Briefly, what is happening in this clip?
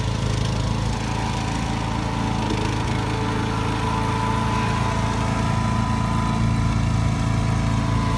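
Riding lawn tractor's small engine running steadily as it drives.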